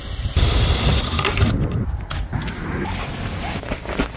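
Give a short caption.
Parkside cordless drill with a hole saw cutting through the van's sheet-metal roof, mixed with handling and rustling noises.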